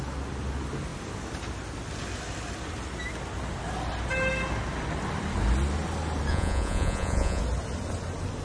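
Street traffic with cars passing; the engine and tyre rumble is heaviest from about five to seven and a half seconds in. A short car horn toot sounds about four seconds in.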